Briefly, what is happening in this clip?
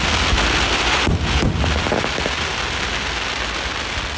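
Fireworks going off.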